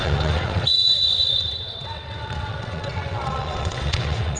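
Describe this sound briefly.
Basketball game sounds on a wooden gym court: a basketball bouncing on the floor and short, high sneaker squeaks as players run and cut, among players' voices calling out, over a steady low hum.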